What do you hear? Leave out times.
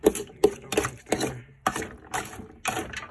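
A metal fork stirring water-soaked dry dog kibble and chicken in a speckled enamelware roasting pan.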